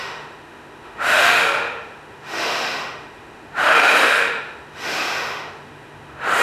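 A woman's audible yoga breathing, paced with the movement: three strong breaths, each followed by a softer one, about one breath every second and a half.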